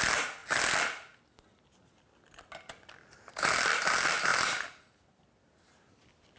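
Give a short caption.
Cordless drill driving screws down through a wooden top rail into the sawhorse legs. There are two main runs.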